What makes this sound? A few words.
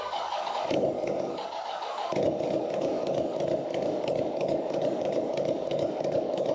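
motorcycle engine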